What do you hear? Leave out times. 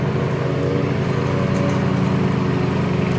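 Gas engine of a Toro 22-inch Recycler all-wheel-drive self-propelled mower running steadily under load while it cuts grass.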